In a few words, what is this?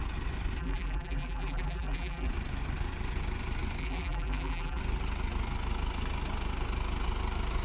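tractor engine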